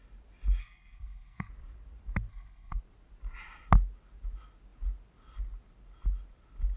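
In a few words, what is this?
footsteps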